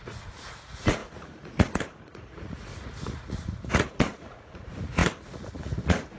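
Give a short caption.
Pangu Fireworks 'Brasilian Box' (PM3007) 19-shot firework cake firing.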